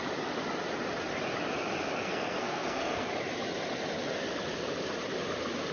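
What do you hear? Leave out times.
Rushing water of a waterfall.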